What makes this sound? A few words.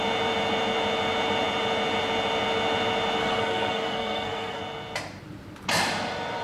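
bending roll machine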